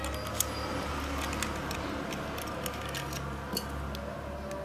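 Small metallic clicks and ticks, scattered and irregular, from a screwdriver and small screws being handled on a soldering gun's tip mount, over a steady low hum.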